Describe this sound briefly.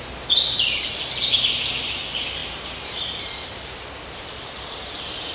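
Forest birds singing.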